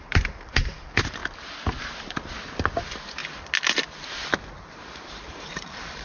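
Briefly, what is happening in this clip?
A tool striking wood.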